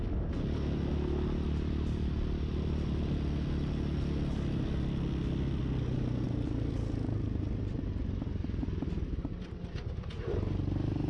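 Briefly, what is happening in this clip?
Hawk 250 street-legal dirt bike's single-cylinder four-stroke engine running under way, its note rising and falling with the throttle.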